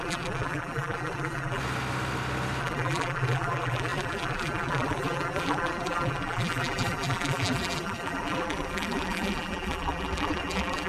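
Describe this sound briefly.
Four-wheel-drive vibratory roller compactor running steadily, its engine droning evenly with a deep low hum that drops out and comes back several times.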